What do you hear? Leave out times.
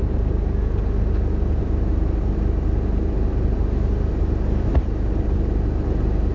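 Electric table fan switched on with a click.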